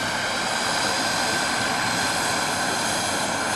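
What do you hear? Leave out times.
Turbine-powered large-scale RC model helicopter (Vario SA-315B Lama) in flight: a steady high turbine whine over the rotor sound, growing louder as it comes closer, with its tones sliding down and back up in pitch as it moves.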